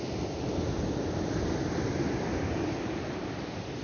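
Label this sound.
sea waves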